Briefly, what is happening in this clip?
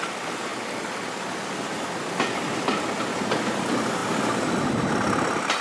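Preserved British Rail diesel locomotive running loud and steady as its train passes.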